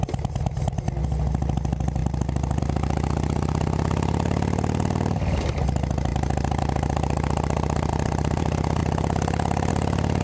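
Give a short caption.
Harley-Davidson Road King Classic V-twin with aftermarket Cycle Shack pipes running under way, its exhaust note steady.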